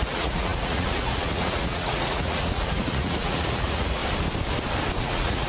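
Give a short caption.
Waterfall rushing: a loud, steady noise of falling water, with wind rumbling on the microphone.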